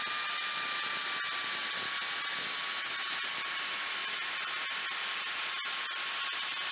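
Skilsaw circular saw cutting through a red cedar stair stringer: a steady high motor whine over the hiss of the blade in the wood, starting to wind down at the very end.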